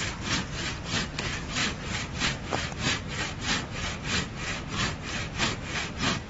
Lithuania, Utena, men cutting a tree
men cutting firewoods
25 October, ~14:00